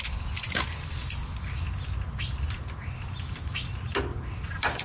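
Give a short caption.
Scattered metallic clinks and knocks from hand tools working on a tiller's chain drive, over a steady low rumble.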